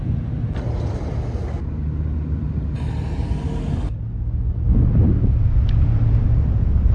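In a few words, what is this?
car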